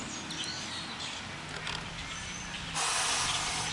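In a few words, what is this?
vehicle engine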